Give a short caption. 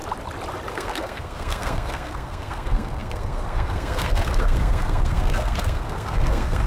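Aquarium water trickling and gurgling, with many small irregular splashes and plops at the surface.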